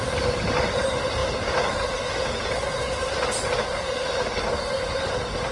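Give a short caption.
Amtrak passenger train of stainless-steel cars passing close at speed: a loud rush of wheels on rail with a steady high ringing tone.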